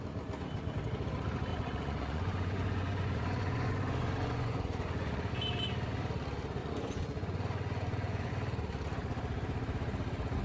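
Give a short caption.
Motorcycle engine running under way, with wind and road noise.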